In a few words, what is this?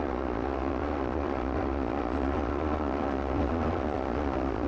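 diesel locomotive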